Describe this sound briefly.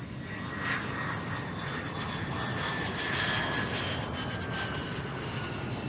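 An F-22 Raptor's twin Pratt & Whitney F119 turbofan engines: a high jet whine that glides slowly down in pitch over a broad roar.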